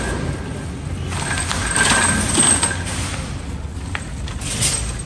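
Loaded wire shopping cart rattling and clattering as it is rolled over pavement, with scattered light clicks.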